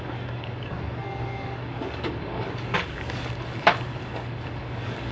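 Checkout-counter sounds over a steady low hum: a faint short beep, then a few sharp clicks and knocks, the loudest about four seconds in.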